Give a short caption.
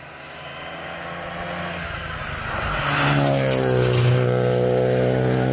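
Renault Clio rally car passing close at speed.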